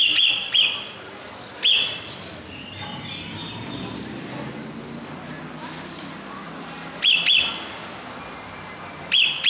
at the entrance to the funicular, center of Zagreb - layers of history
birds, pedestrians, trams, funicular (120 years old, one of the shortest in the world)